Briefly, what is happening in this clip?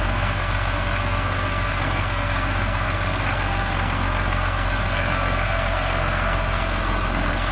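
New Holland TS6.125 tractor's diesel engine running steadily.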